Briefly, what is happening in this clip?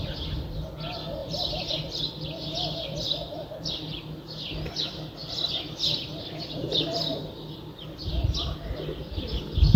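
Small birds chirping continuously in quick, high, short notes, with pigeons cooing low and repeatedly underneath.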